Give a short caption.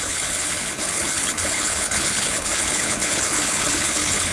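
Kitchen tap running steadily into a steel sink.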